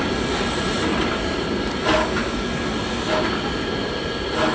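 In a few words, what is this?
steam locomotive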